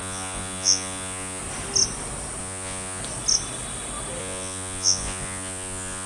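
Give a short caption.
Steady high-pitched insect drone.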